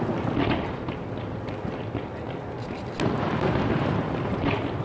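A fireworks display going off: four sharp bangs, the loudest about three seconds in and followed half a second later by another, over a steady low rumble with faint crackling between them.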